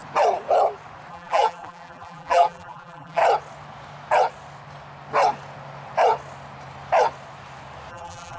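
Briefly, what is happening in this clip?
Boxer barking steadily at a helper who stands still, a bark-and-hold guarding bark.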